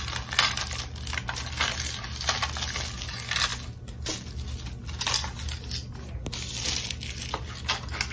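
A small cardboard toy-figure box being opened by hand, with irregular crinkling and tearing of its packaging.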